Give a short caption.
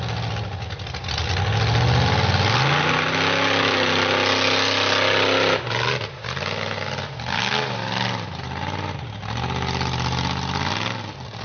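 Built V8 engine of a Dodge mega mud truck revving hard and easing off again and again while the truck works through deep mud. The engine pitch climbs and falls several times.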